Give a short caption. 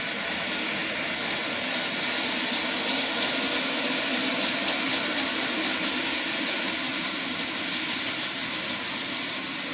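Eurocopter AS350B1 AStar helicopter's turbine engine starting up.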